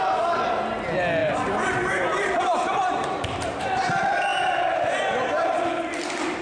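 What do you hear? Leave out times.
Players' voices and shouts echoing in a gymnasium, with the thuds of a volleyball being hit and bouncing during a rally.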